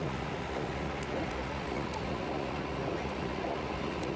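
Steady rumble and rush of a passenger train running at speed, heard from inside the carriage, with a few faint high ticks.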